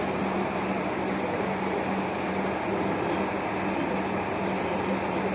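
Steady, loud running noise of machine-shop machinery, with a constant low hum underneath.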